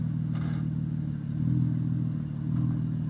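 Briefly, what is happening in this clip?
Jeep Wrangler engine running steadily at low revs as the vehicle crawls up a rocky track, with scattered short knocks and crackles from tyres and chassis on the rock.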